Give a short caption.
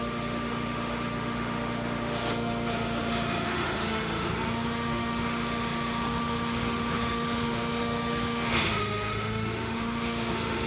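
Small gas-engine chipper-shredder running steadily while corn stalks are fed in and chopped. Its pitch dips briefly a few times as the stalks load it.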